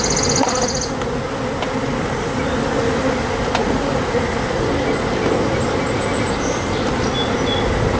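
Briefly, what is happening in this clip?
Honey bees buzzing around an open hive, a steady low hum.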